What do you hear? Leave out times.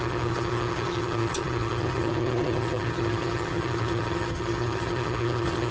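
Steady hum of a running motor, holding several constant tones, with scattered small clicks of someone eating shrimp.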